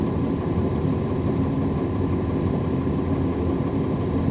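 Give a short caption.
Cummins ISL9 inline-six diesel engine of a NABI 40-SFW transit bus, heard from inside the bus, running with a steady, unchanging engine note.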